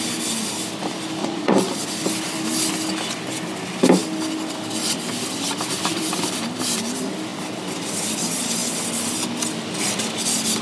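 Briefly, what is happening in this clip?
Cotton rag rubbing over hardwood boards, wiping off the excess of a first coat of oil-and-varnish finish.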